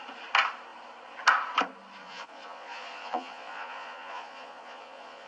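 Acoustic guitar being handled: a few sharp wooden knocks and bumps against the instrument, the loudest about one and a half seconds in, followed by a low string briefly ringing.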